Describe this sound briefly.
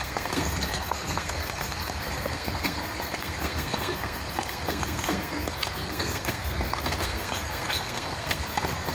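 Horse hooves clip-clopping at a walk, drawing a carriage, with irregular knocks over a steady low rumble.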